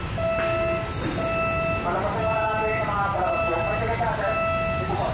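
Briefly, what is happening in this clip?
A PNR diesel commuter train approaching and pulling into a station.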